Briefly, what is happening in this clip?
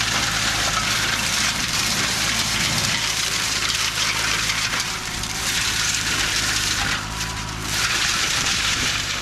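Green Climber LV600 remote-controlled slope mower running steadily under load, its flail mulcher head shredding olive tree branches: a dense crackling, splintering noise over the engine's steady hum.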